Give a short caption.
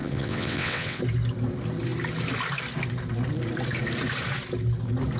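A 2012 LG top-load washing machine agitating a heavy, wet load in its wash cycle.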